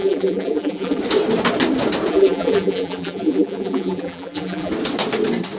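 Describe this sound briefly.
A flock of Stawak pigeons cooing continuously in a small wooden loft.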